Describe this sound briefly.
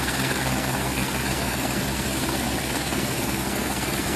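Helibras AS350 Esquilo helicopter, its turbine and main rotor running loud and steady as it settles onto a grass field and sits on the ground with the rotor still turning.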